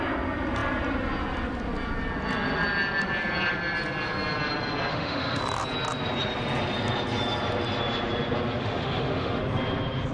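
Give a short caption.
Dassault Falcon 2000DX business jet climbing out overhead after takeoff, its twin turbofan engines making a steady loud rumble. A high whine slowly falls in pitch as it passes, with a sweeping, phasing quality in the jet noise.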